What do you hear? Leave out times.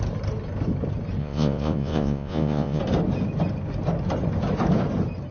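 Mahindra 585 DI tractor's four-cylinder, 50 hp diesel engine running steadily while pulling a fully loaded trolley, with rattling from the rig.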